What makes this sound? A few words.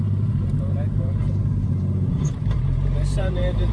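car engine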